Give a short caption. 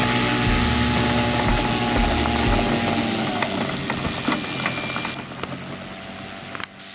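Engine and propeller of a Fokker Dr.I model aeroplane running on the ground after landing.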